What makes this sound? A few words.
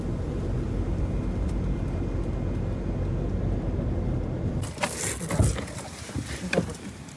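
car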